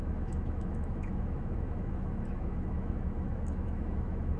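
Steady low hum inside a parked car's cabin, with a few faint clicks.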